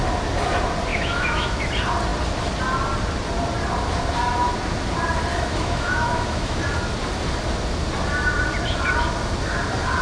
Under the railroad tracks, The train runs through, traffic sound, Dog and bird sounds, Cicada cry
Zoom h2n MS+XY
Taoyuan City, Taiwan, 4 August 2017, ~15:00